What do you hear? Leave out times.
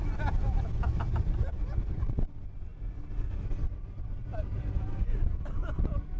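Steady low road and engine rumble inside a moving van's cabin, with people's voices over it.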